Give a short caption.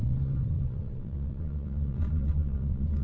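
Car interior noise while driving on a wet road: a steady low rumble of engine and tyres.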